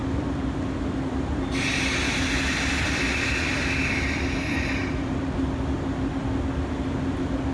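JR West 117-series electric train standing at the platform, its equipment giving a steady hum with one clear tone over a low rumble. About one and a half seconds in, a burst of compressed-air hiss from the train's air system lasts roughly three seconds and then cuts off.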